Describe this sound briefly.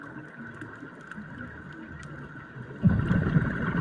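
A scuba diver breathing underwater through an open-circuit regulator.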